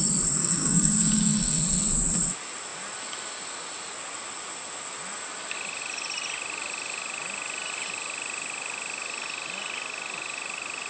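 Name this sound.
insect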